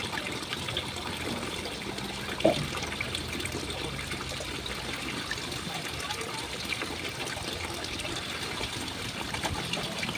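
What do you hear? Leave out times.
Water trickling steadily from a hose into a steel basin.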